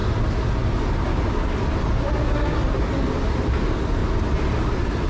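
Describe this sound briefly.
Moving walkway running with a steady low rumble.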